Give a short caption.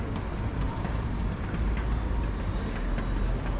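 Street ambience of a busy pedestrian shopping street.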